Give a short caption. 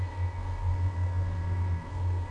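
Steady electrical hum with hiss: a loud, constant low buzz with a few faint higher steady tones, and no other sound.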